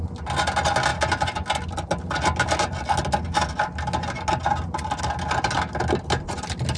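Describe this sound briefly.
Tin snips cutting a galvanized sheet-steel ductwork end cap.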